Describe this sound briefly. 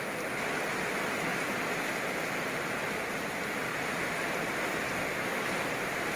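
Heavy rain pouring down steadily onto a wet paved road, grass and puddles: a dense, even rush of falling water with no letup.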